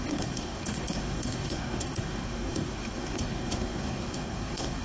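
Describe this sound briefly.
Lock pick and tension wrench working the pins of a brass Avocet pin-tumbler padlock.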